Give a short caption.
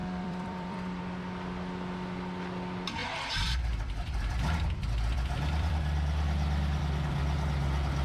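Hot-rod V8 engine starting.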